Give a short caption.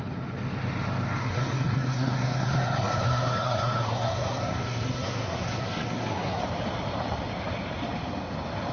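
Diesel freight train approaching and passing a level crossing.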